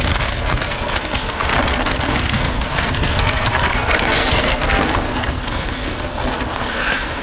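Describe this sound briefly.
Continuous wind buffeting on an action-camera microphone, with the rumble and rattle of a mountain bike rolling over a dirt trail.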